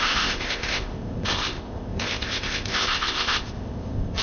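Camera shutters firing in rapid bursts of fast clicking: four bursts, the longest about a second and a half.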